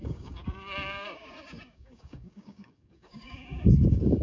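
Goat kids bleating: one wavering call about a second in, then a louder call near the end.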